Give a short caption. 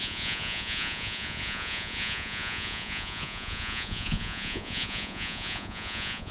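A cloth being rubbed back and forth across a toilet-room floor by a gloved hand, making a rough, hissing scrubbing sound in quick, uneven strokes.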